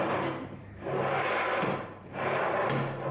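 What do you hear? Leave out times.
Upturned bowls being slid back and forth across a wooden tabletop.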